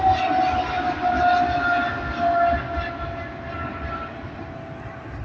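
Boeing 777-300ER's GE90 turbofan engines at climb power as the airliner departs: a deep rumble under a high whine that slowly falls in pitch, fading from about halfway through as the aircraft recedes.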